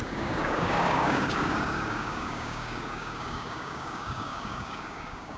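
A car driving past on the road, its tyre and engine noise swelling to its loudest about half a second in and then slowly fading as it moves away.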